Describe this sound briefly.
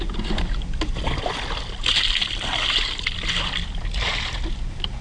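Water poured from a plastic jug splashing over a gutted blacktip shark's carcass in a kayak's footwell, rinsing out blood and remains.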